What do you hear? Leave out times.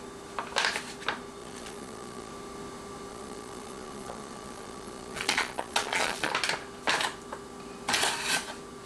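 A crinkly plastic bag of frozen blackberries being rummaged and berries dropped into a small wooden bowl: bursts of plastic crinkling and light clicks and knocks, coming in clusters with pauses between, over a steady low hum.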